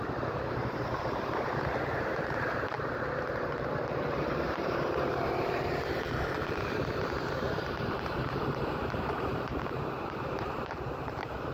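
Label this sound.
vehicle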